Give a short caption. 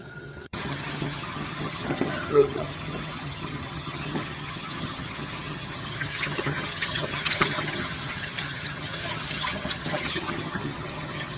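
Pet parrots bathing in water. First a budgie splashes in a steel bowl over a low hum.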